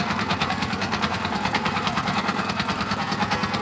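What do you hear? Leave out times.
Birds chirping over a fast, high pulsing call.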